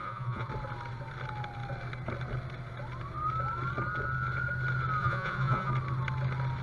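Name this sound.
siren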